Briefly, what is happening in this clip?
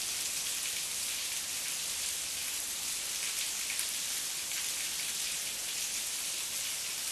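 Steady rain falling: a dense, even hiss scattered with many small drop ticks, unchanging throughout.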